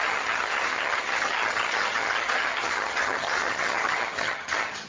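Audience applauding, thinning to a few scattered claps near the end and dying away.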